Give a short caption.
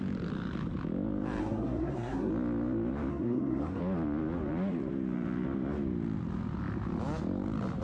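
Motocross dirt bike engine ridden hard around a track, heard close from the bike: its pitch climbs and drops again and again as the throttle is opened and closed and the gears change, with the odd knock from the bumps.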